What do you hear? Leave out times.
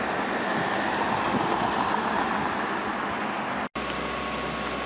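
Fire engine siren sounding a two-tone hi-lo pattern, switching briefly to a fast yelping pulse, as the MAN TGL 12.240 fire truck approaches with its diesel engine running.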